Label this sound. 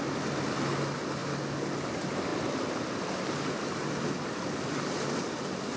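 jet ski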